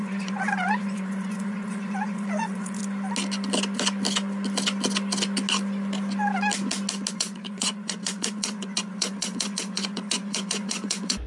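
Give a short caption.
Chef's knife slicing onion, tomato and garlic on a plastic cutting board.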